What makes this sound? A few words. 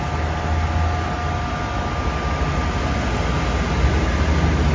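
machine hum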